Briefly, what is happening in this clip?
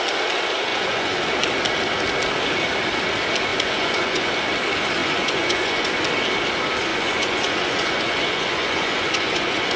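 Large-scale garden-railway model tank cars rolling past on the track.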